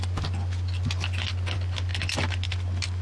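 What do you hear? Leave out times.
Small clicks and taps of a hand screwdriver and hard plastic parts as small screws are backed out and driven in, fixing plastic rotopack cans to an RC crawler's plastic roof rack.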